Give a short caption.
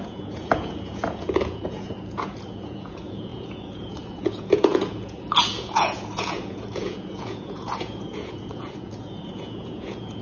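Close-up eating sounds: rice and dal eaten by hand being chewed.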